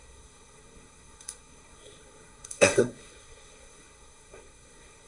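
A few faint clicks over quiet room tone, with one short, louder noise a little under three seconds in.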